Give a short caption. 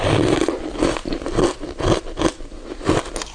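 Ice coated in matcha powder being bitten and chewed close to the microphone: a dense run of crisp crunches, with louder bites now and then.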